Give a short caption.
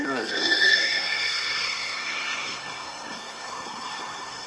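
A horse whinnying.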